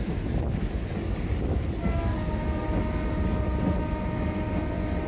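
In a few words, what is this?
train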